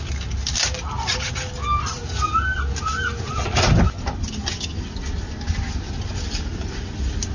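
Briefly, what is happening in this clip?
Corn plants being handled while ears of sweet corn are picked by hand: leaves and husks rustling, with a series of sharp cracks as ears are snapped from the stalks.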